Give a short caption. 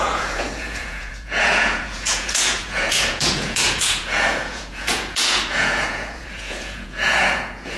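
A man's forceful breathing during fast punching drills: irregular hissing exhalations.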